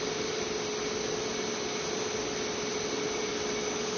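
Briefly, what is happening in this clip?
Steady hum and whir of running shop machinery, unchanging throughout.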